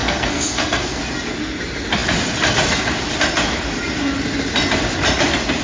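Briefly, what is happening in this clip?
Freight train of autorack cars passing close by at speed: a steady rumble with a rapid clatter of wheels over the rails.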